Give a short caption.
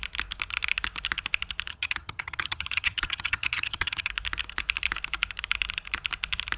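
Fast, continuous typing on a KeebsforAll Freebird TKL mechanical keyboard: lubed Gazzew Boba U4T tactile switches on an FR4 plate in a gummy O-ring mount, under GMK Space Cadet keycaps, giving a dense clatter of keystrokes without the hollow ping the board had before the gummy O-ring.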